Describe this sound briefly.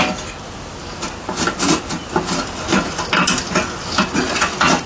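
Rapid metal clicks and rattles from small clamps being loosened with a screwdriver and worked off the pipe stubs of an old air-cooled VW Beetle muffler.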